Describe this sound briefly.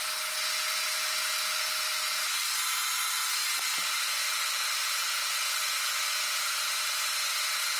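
Metal lathe driving a long boring bar through a pivot bore in an old excavator arm, boring out the bore with coolant running: a steady machining sound with a few held whining tones.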